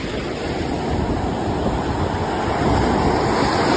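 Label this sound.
ocean surf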